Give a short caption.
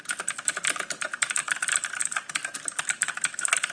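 Fast continuous typing on an E-Element Z-88 mechanical keyboard with clicky Outemu Blue switches.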